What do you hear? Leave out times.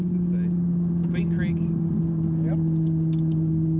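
Ferrari V8 heard from inside the cabin, cruising with a steady drone.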